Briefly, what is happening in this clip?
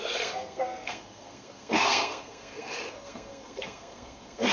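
A lifter's heavy breathing through bench press reps.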